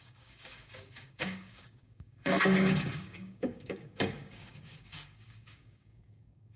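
Hollow knocks and scrapes of plastic drain pipe being handled and shifted by hand, the loudest knock about two seconds in ringing briefly, followed by a few lighter knocks.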